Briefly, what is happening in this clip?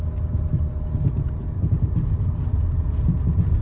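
Steady low rumble of a moving road vehicle: engine and tyre noise while driving.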